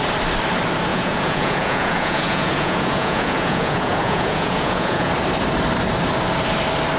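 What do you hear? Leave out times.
Jet engines of a Thai Airways Airbus A330 at takeoff thrust: a steady rush of engine noise with a faint steady whine.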